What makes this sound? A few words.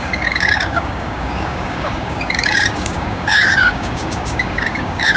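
lorikeet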